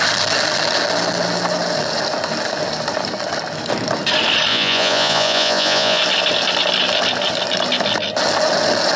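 Continuous dense, rapid clicking and rattling noise, ratchet-like, that gets louder about four seconds in.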